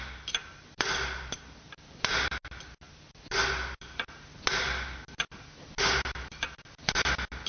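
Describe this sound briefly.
Hammer striking a steel punch set on the inner race of a tapered roller bearing, driving the bearing down the pinion gear shaft.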